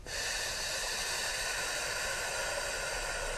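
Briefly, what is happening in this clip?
A woman breathing slowly and deeply.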